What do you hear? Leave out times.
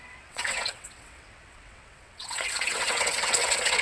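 Hands working shredded papaya in a plastic bowl.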